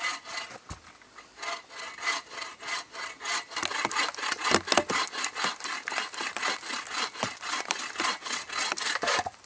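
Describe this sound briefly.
Bow saw cutting through a thin log: steady back-and-forth rasping strokes in two long runs with a short pause between them.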